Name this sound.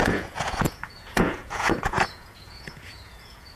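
knocks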